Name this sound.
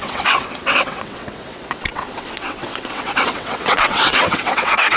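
dog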